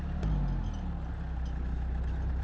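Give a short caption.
4x4 vehicle's engine running steadily with a low drone.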